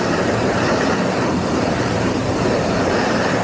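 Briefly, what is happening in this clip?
Pressure-washer wand spraying a hissing jet of water against a motorcycle's bare engine and frame, with a low pump hum underneath.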